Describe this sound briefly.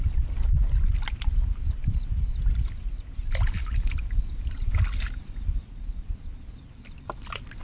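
Hands sloshing and splashing through shallow muddy water while groping for fish, in irregular short splashes.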